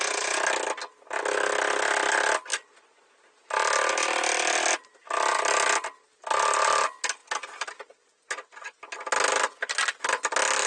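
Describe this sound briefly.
Light hammer taps on a copper wire winding around the base of wooden tongs, pounding the winding down tight.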